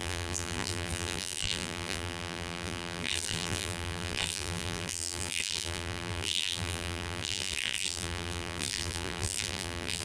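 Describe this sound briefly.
Pages of a small 32-page paperback mini book being turned by hand, one after another.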